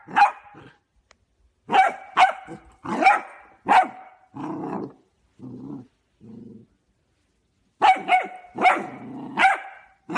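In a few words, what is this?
dog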